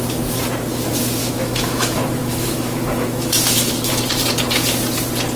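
Fabric and paper rustling as a hoodie and a sublimation transfer sheet are handled and positioned on a heat press, with a louder rustle about three and a half seconds in, over a steady low hum.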